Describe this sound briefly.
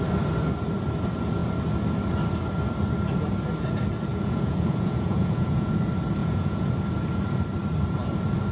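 Steady cabin noise inside a Boeing 777-200 descending to land: a low, even rumble of the engines and airflow, with a thin steady whine above it.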